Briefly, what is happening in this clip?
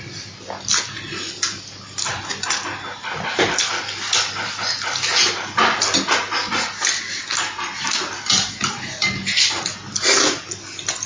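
Close-up wet mouth sounds of eating pakhala, watery fermented rice, by hand: irregular chewing, smacking and sucking clicks.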